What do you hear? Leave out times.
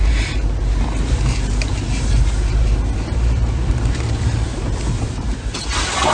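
Jeep Gladiator driving slowly along a rough dirt trail: a steady low rumble of engine and tyres, with brief rattles and knocks from the bumpy track.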